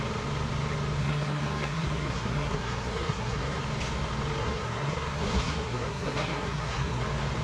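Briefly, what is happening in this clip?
Steady drone of running machinery, holding several constant tones, with a few light clicks and knocks scattered through it.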